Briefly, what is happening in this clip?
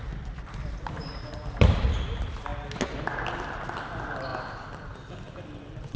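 Table tennis balls clicking off bats and tables, with several tables in play at once in a large hall, among people's voices.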